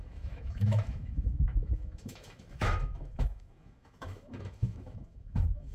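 A series of irregular knocks and clatters of objects being handled. The loudest comes about two and a half seconds in, with a brief ring after it.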